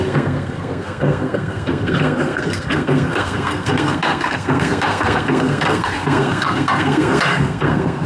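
Steel utensils clinking and clattering: a flat steel ladle knocking against stacked steel plates and bowls as cream is scooped and served, in a quick irregular run of sharp clinks over a steady low background din.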